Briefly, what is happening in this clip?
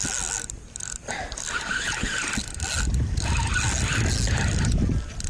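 Fishing reel whirring and clicking in stretches with short breaks as line is worked in against a hooked fish.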